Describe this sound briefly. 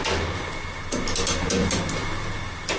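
A screwdriver working the wire terminal screws of a well pump pressure switch: irregular short clicks and scrapes in several quick clusters as the wires are fastened down.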